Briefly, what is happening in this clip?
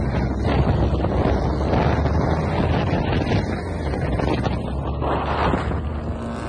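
Cars driving at highway speed: steady engine and road rumble with wind buffeting the microphone of a camera held out of a moving car.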